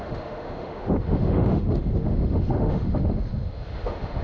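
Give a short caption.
An engine running steadily at an even pitch, with irregular knocks and clatter over it.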